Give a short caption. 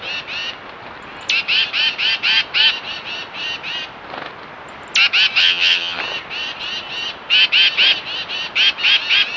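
Chickadees giving their chick-a-dee call over and over: each bout opens with a high thin note or two and runs into a long, rapid string of buzzy 'dee' notes.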